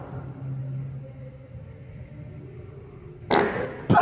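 Mostly quiet, then near the end a short, loud, noisy fart from a man straining to press a barbell on a bench.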